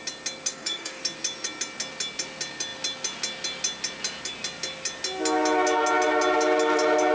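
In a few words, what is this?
train horn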